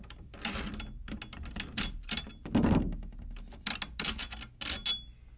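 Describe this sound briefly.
Chrome drum tension rods clicking and rattling against the metal hoop and lugs of a 10-inch tom as they are dropped in and threaded by hand, in a quick irregular run of sharp ticks. Every so often there is a dull thump from the drum.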